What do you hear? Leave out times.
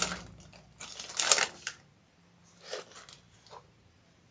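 Plastic bags and packets of beads crinkling as they are handled and rummaged through in a storage bin, in stop-start bursts.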